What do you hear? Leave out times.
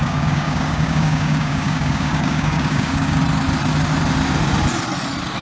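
Crawler bulldozer's diesel engine running under load as it pushes earth with its blade.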